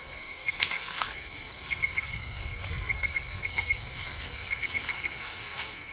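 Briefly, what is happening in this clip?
Steady chorus of forest insects trilling at several different pitches at once, with a few faint clicks.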